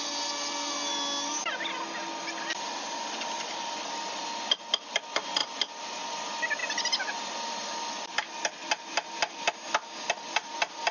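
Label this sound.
hammer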